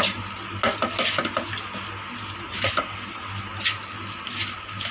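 Sliced onions being mixed by hand with salt and spices in a metal bowl: a soft scraping rub, with irregular sharp clinks as the hand and onions knock against the bowl's side. A faint steady hum sits underneath.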